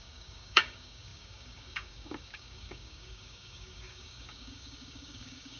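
Lid of a Char-Griller Akorn kamado grill being opened: a sharp click at the start, a louder knock about half a second in, then a few lighter clicks as the domed lid swings up on its hinge.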